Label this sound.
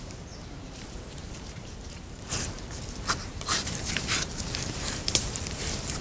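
wild boar piglet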